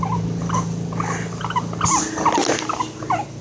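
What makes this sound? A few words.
guinea pig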